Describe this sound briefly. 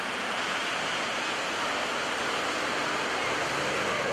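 Two radial-engined aerobatic trainers, a Yak-52 and a Nanchang CJ-6, flying in formation.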